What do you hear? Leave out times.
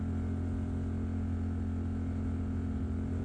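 Vehicle engine running steadily while driving over a gravel road, with a constant rumble of tyres on gravel underneath.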